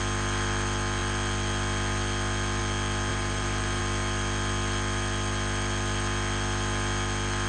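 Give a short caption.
Steady electrical hum and hiss: several constant tones over an even noise floor, with nothing else happening.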